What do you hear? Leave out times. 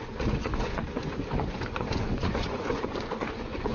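Mountain bike descending a rough trail: tyres rumbling over rock and roots with frequent clattering knocks from the bike.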